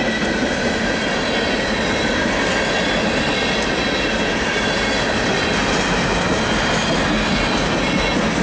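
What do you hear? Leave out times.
Freight train cars loaded with containers rolling steadily past at close range, giving a continuous rumble and clatter of steel wheels on rail. Over it runs a steady, high-pitched squeal from the wheels.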